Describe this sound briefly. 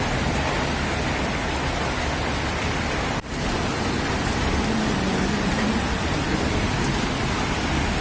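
Heavy rain and hail pelting an open balcony: a dense, steady hiss with scattered sharp ticks of hailstones.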